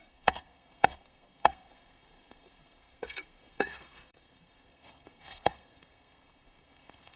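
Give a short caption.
Cleaver chopping limes on a wooden chopping block: a series of sharp, irregularly spaced knocks.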